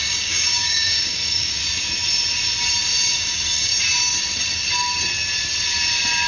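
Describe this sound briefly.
Freight car wheels squealing as a long train of tank cars and covered hoppers rounds a tight curve, several steady high-pitched squeals over the rumble of the rolling train.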